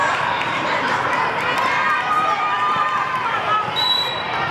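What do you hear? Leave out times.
Indoor volleyball rally: the ball being struck repeatedly by players' hands and arms, with players calling out and spectators shouting and cheering, echoing in a large hall.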